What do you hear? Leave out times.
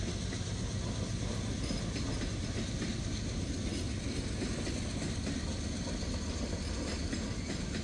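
Norfolk Southern diesel freight locomotive's multi-chime horn sounding for a grade crossing: two short blasts.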